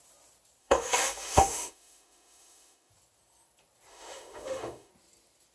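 Metal cake pans being handled at the oven of a Kitchen Queen wood cook stove: a clatter with two sharp knocks about a second in, then a scraping rub near the end as a pan is slid out over the oven rack.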